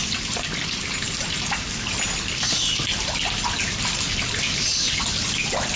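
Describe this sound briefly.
Garden fountain water trickling and dripping into a pond.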